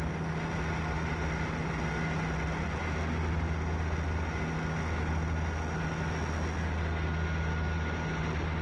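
Aircraft cabin noise during the approach to landing: the engines' steady low drone with a thin steady whine above it.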